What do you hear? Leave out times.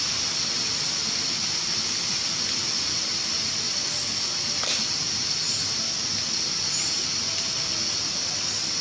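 A steady high hiss of outdoor background noise.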